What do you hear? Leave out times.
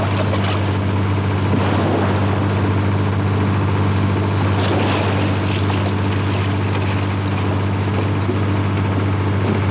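A fast inflatable boat's engine drones at high speed while water rushes and sprays along the hull.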